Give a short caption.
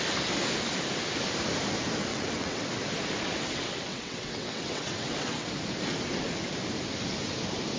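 Ocean surf.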